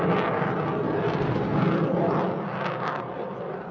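Aircraft engine noise, a dense steady drone with a few brief swells.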